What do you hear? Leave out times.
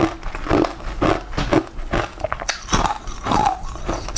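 Close-miked crunchy biting and chewing of lumps of pressed green powder, a dense, continuous run of crunches.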